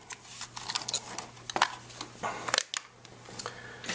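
Small objects being handled by hand on a work surface: a few light, irregularly spaced clicks and rustles.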